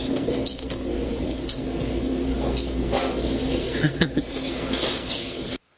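Busy fast-food restaurant background: indistinct chatter, a few light clinks and a steady low hum. The sound cuts off abruptly near the end.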